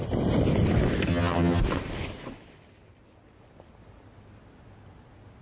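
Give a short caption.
Loud rustling and buffeting of tent fabric against the camera's microphone in two long spells, with a few sharp knocks, as the tent with the camera inside is knocked over and tumbled.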